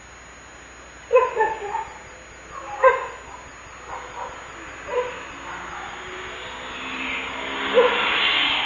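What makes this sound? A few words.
dog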